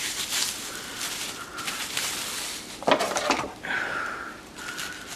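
Plastic grocery-bag strips rustling and crinkling as they are pulled and knotted by hand, with a louder burst of crinkling a little past halfway.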